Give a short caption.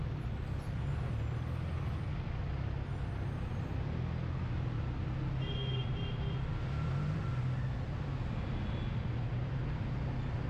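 Motorcycle running steadily on the road, engine under heavy wind and road noise.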